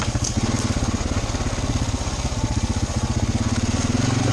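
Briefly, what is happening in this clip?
ATV engine running along a rough forest trail, its revs rising and falling, with rattling and knocking as the machine jolts over roots, branches and leaf litter.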